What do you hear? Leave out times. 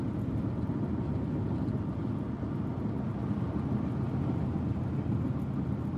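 Steady low rumble of road and tyre noise inside a car's cabin at freeway speed.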